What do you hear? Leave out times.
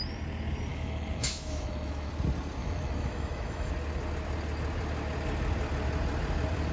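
City transit bus pulling up and standing at a stop, its engine running with a steady low hum.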